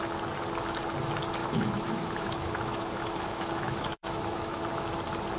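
Snakehead fish and bottle gourd curry simmering faintly in a steel pan: a soft, steady bubbling hiss with a low steady hum under it. The sound drops out for an instant a little over three and a half seconds in.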